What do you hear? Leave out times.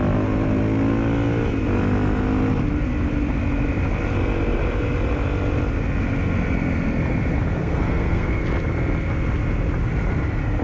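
Honda CRF250L's single-cylinder four-stroke engine running under way, heard close to its exhaust, its note rising and falling in pitch with the throttle over a steady low rumble.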